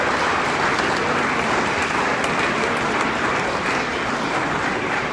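Large audience applauding: dense, steady clapping that eases off slightly near the end.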